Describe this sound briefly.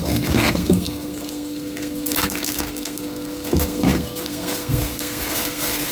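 A metal ladle stirring and lifting shredded chicken out of a stainless-steel pot of arabaşı chicken soup: soft liquid splashing and dripping back into the pot, with a few light clinks of the ladle on the pot, over a steady faint hum.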